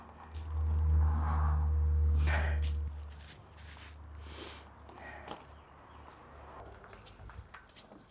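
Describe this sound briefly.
Water splashing and dripping as a gloved hand moves quartz crystal plates around in a drum of water, with frequent short knocks and splashes.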